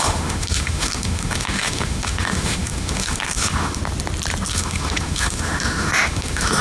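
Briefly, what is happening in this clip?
Dog gnawing on a chew bone: faint, irregular crunching and clicking of teeth on the bone.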